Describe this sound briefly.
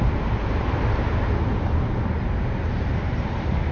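A car driving on a town street, heard from the car: a steady low engine hum under continuous tyre and road noise.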